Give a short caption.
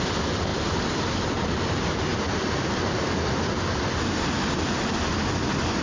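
Steady rush of water spilling over a small concrete weir into a creek pool. The rush changes character abruptly a few times.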